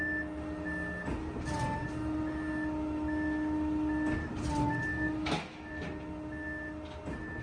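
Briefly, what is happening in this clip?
A ready-mix concrete truck running with a steady mechanical hum and a higher tone that pulses on and off.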